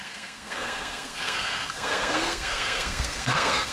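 A mountain biker breathing hard in a few long, noisy breaths while pedalling uphill in a low gear.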